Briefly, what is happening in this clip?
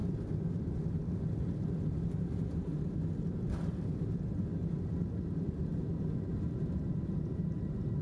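Cabin noise of a Boeing 747-200 at takeoff thrust.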